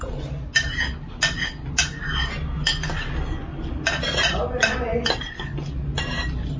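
Metal spoons clinking and scraping against ceramic plates and bowls during a meal, many short irregular clinks. A steady low hum runs underneath.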